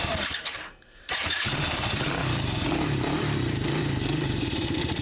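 Coolster 125cc single-cylinder ATV engine: a second of electric-starter cranking, a short pause, then the engine catches. It runs with its speed wavering for a couple of seconds, then settles into a steady idle.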